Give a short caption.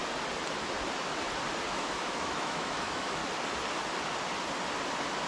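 Steady rushing of a waterfall, an even unbroken noise.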